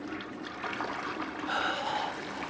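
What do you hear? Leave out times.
Water trickling and running in a toilet, with a man's heavy breaths.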